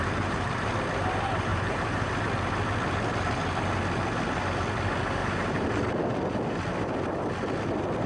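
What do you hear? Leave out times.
Off-road truck engines running steadily and loudly.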